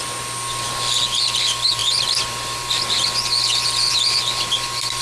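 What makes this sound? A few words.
hot air desoldering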